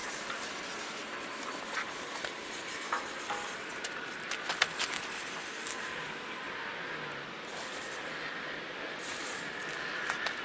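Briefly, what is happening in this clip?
Compressed-air paint spray gun hissing on and off in short passes while touching up a fresh black coat, with a few light clicks.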